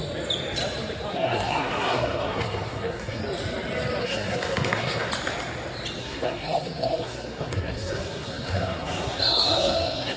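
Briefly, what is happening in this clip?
Basketball game in an echoing gym: a ball bouncing on the hardwood floor and players' voices calling out. A few short, shrill blasts of a referee's whistle stand out.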